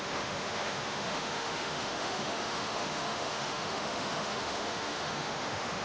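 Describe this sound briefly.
Small brook running over stones between snowy banks: a steady rushing of water.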